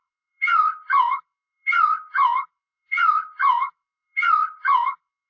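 A loud, high two-note whistling squeak, each note wavering in pitch, repeated in evenly spaced pairs about every second and a quarter, five times over.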